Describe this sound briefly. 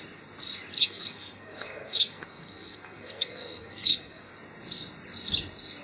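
Small songbirds chirping.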